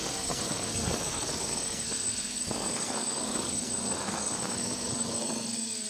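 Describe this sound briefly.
FPV drone's motors and propellers whirring, with heavy rushing air noise on its onboard camera microphone.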